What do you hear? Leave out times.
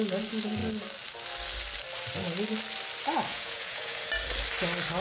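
Chicken wings sizzling in hot oil in a wok while a metal wok spatula stirs and flips them from the bottom, scraping against the pan.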